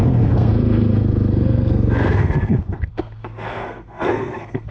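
Dirt bike engine idling steadily, then dropping to a quieter, lower idle about two and a half seconds in. Short breathy puffs, likely the rider breathing hard, come over it twice.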